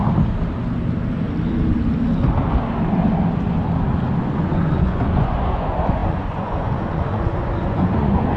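Wind buffeting the microphone over a steady low motor hum.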